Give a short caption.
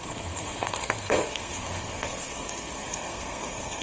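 Scattered light clicks and taps over a faint steady hiss.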